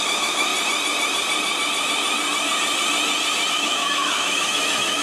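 South Western Railway Class 444 Desiro electric multiple unit pulling out of the platform, its traction motors giving a high, rising electric whine as it accelerates. A lower tone glides down about two-thirds of the way through.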